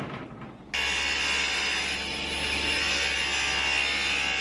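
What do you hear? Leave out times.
A table saw cuts through a sheet of plywood.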